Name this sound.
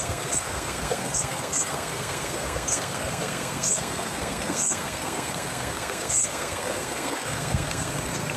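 stream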